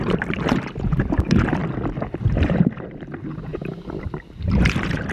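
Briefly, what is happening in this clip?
Scuba regulator breathing heard underwater.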